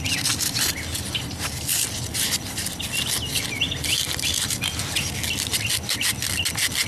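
Folded emery cloth rubbed quickly back and forth across the two metal electrode rods of a gas heating unit's high-voltage spark igniter, a scratchy rubbing that gets faster and more even near the end. The rods are being cleaned of carbon built up by the spark.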